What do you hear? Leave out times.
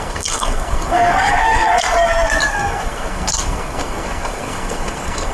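Close-miked chewing with wet mouth clicks throughout.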